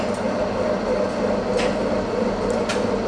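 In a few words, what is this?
lathe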